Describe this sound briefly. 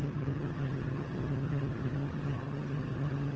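A steady low rumble with a deep hum.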